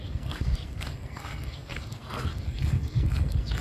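Footsteps of a person walking, with wind rumbling on the phone's microphone and faint rustling of clothing.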